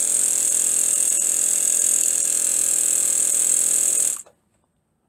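Miniature three-cylinder single-acting model steam boat engine running smoothly at speed on a low pressure of about 3 to 6 PSI, a steady high hiss over an even hum. It cuts off suddenly about four and a half seconds in.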